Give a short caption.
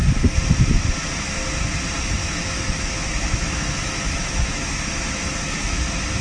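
Electric locomotive of the ÖBB Taurus type, standing with its cooling fans and blowers running: a steady mechanical hum with a fixed high whine over a low rumble.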